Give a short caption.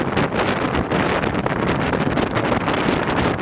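Mark VI patrol boat running at speed: engine noise and rushing water, with wind buffeting the microphone.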